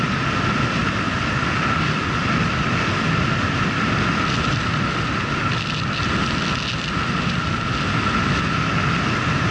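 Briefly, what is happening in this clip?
Töffli moped riding along a road, with loud wind rumble on the microphone and a steady high whine.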